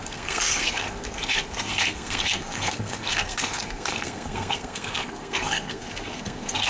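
Wire whisk beating thick besan batter in a metal plate: repeated scraping strokes, the wires clicking against the metal, with one louder stroke near the end.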